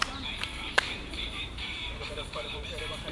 cologne, stadtgarten, jugendliche an bank
stereofeldaufnahmen im september 07 nachmittags
project: klang raum garten/ sound in public spaces - in & outdoor nearfield recordings
stadtgarten, park an parkbank, 2 May 2008